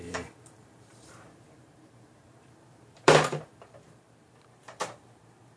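Knocks from the phone camera being handled: one loud thump about three seconds in and two lighter clicks near the end, over a faint steady low hum.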